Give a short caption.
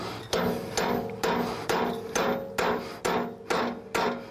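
Hammer driving a chisel against the steel end cap of a log splitter's hydraulic cylinder.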